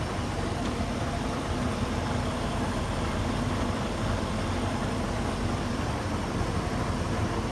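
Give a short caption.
The twin carbureted gasoline inboard engines of a 1985 SkipJack 28 flybridge idling steadily after being throttled back, heard close to the open engine compartment.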